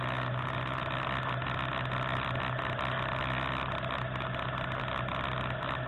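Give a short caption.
Superbike engines idling steadily on the starting grid, picked up by a camera mounted on one of the bikes.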